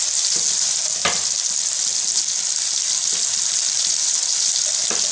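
Onions, tomatoes and green chillies sizzling steadily in hot ghee in a karahi as raw chicken pieces go in, with a few sharp spattering cracks, the loudest about a second in.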